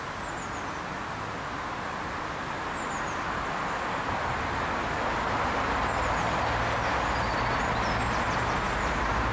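Outdoor background noise: a steady wash of sound with a low rumble, swelling over several seconds, with a few short high bird chirps.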